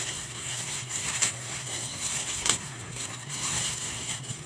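Clear plastic bag crinkling and rustling as it is handled and pulled off a microphone shock mount, with two sharper crackles about a second and a half and nearly three seconds in.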